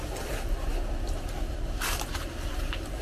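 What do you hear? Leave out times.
Eating at a table.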